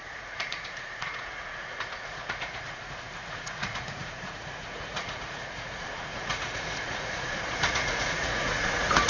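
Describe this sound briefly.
Steam locomotive 60163 Tornado, a three-cylinder Peppercorn A1 Pacific, approaching with its train, the sound growing steadily louder as it nears.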